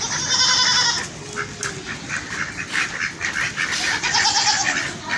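Goat bleating twice: a wavering call of about a second at the start and another about four seconds in.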